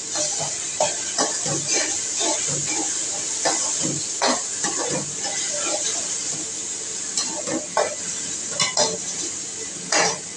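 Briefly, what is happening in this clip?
Perforated steel spoon stirring and scraping an onion-tomato masala in a metal pan, with irregular scrapes and knocks against the pan over a steady sizzle of frying in oil.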